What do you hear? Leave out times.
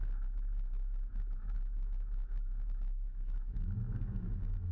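Car engine running and changing pitch as the car drives on snow, heard from outside the car with heavy wind noise on the microphone.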